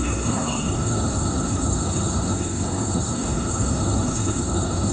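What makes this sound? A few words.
surgical drill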